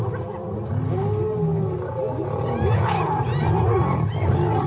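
Lions growling in a fight with spotted hyenas, whose many high, rising-and-falling whoops and giggling cries overlap above the steady low growls.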